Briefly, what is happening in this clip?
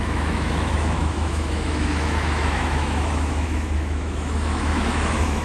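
A road vehicle passing close by.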